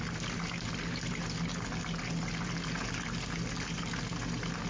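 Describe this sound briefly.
Flour-breaded bluefish pieces frying in hot oil in a pan: a steady sizzle with many fine crackles, over a low steady hum.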